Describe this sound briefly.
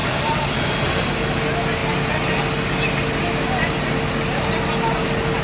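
Asphalt paver's diesel engine running steadily.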